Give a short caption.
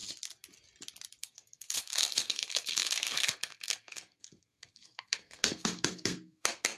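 A printed plastic wrapper crinkled and torn off a ball-shaped capsule lollipop by hand, in repeated bursts of rustling. Later the hard plastic capsule is pried open with several sharp clicks.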